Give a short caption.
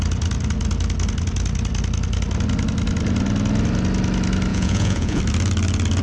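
ATV engines running steadily.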